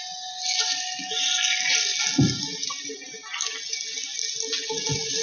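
Chicken thighs sizzling in hot oil in an enameled cast-iron Dutch oven as they are laid in with metal tongs. The faint hiss starts about half a second in, with a couple of knocks from the tongs.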